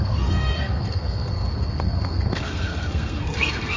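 A steady high-pitched insect trill that stops about two and a half seconds in, with a few faint high animal calls rising and falling in pitch over it.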